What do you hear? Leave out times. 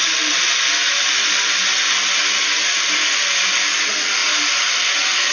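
Electric jigsaw running continuously as its blade cuts a curve through thick rosewood, a steady buzzing saw noise.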